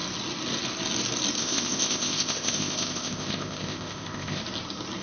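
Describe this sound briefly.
Red-hot metal ball sizzling and crackling as it burns and melts its way into a stack of chocolate bars, in flames. A steady dense crackle.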